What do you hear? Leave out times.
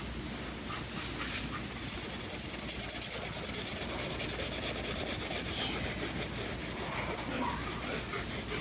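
Graphite pencil shading on paper.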